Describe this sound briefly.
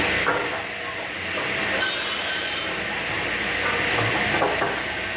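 Saw in a truss plant cutting lumber: a steady, loud mechanical noise.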